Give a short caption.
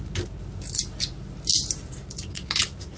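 Shells of boiled shrimp crackling and snapping as they are peeled off by hand: irregular short, crisp crackles in quick spells.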